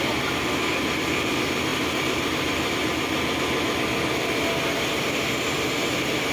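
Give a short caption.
Ship's engine-room machinery running: a loud, steady drone and hum that does not change.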